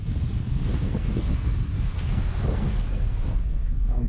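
A small car's engine and tyres give a steady low rumble, heard from inside the cabin, as it goes down a steep hill. Wind buffets the microphone throughout.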